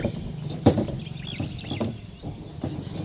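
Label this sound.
cart, bird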